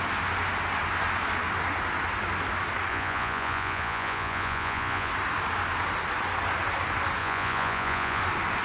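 A large audience applauding steadily, an even wash of clapping without a break.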